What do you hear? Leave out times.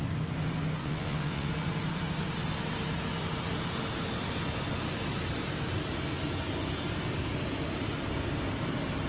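Cummins 600 hp diesel engine of a Doosan 1500 CFM towable air compressor running steadily at an even pitch, driving the compressor while it is loaded.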